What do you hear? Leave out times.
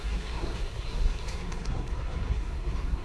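Mountain bike riding fast down a dirt forest trail, heard from the bike: a heavy low rumble of wind and knobby tyres over dirt, with clicks and rattles from the bike.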